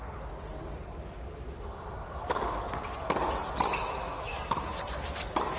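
Tennis ball hit back and forth on a hard court: a quick run of sharp racket strikes and ball bounces during a doubles rally, starting about two and a half seconds in.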